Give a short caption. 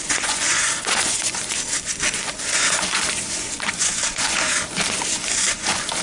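Soft sand-cement blocks crushed and crumbled by hand in a basin of water: irregular gritty crackling and crunching as the chunks break apart.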